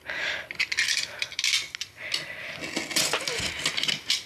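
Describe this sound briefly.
A box cutter working at the packing tape on a cardboard shipping box.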